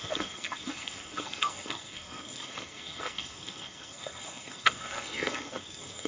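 Close-up eating sounds: chewing and lip-smacking with a full mouth, and small clicks of fingers scooping rice from a steel plate, one sharper click about four and a half seconds in. A faint steady high tone runs underneath.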